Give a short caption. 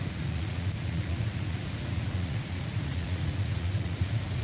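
Steady rain from a sun shower: a dense, even hiss of falling drops.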